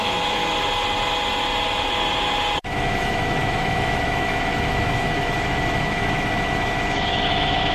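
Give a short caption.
CW6163B conventional lathe running steadily while turning a steel bar, a machine hum with several steady whining tones from its gearing.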